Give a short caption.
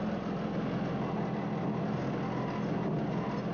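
John Deere X585 garden tractor's Kawasaki V-twin engine running steadily at idle.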